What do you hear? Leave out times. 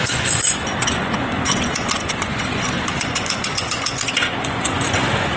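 Irregular metallic clinks, taps and scrapes of a steel drift worked inside the bore of a Kubota L2201 front-axle hub housing.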